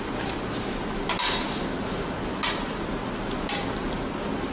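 A knife knocking against a cutting board while bread is being cut into slices: three sharp knocks about a second apart, the first the loudest, over a faint hiss.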